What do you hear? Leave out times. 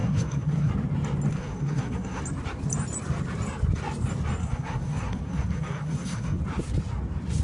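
Dogs panting, over a steady low rumble, with scattered small clicks and knocks.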